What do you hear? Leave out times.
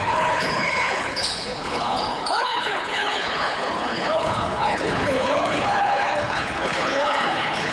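A basketball bouncing on a hardwood gym floor during play, with players and spectators calling out, all echoing in the gym.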